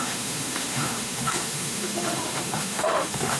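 Tofu cubes frying in oil in an aluminium wok, a faint steady sizzle, while a metal ladle scoops them out, clinking and scraping against the wok twice, about one and a half and three seconds in.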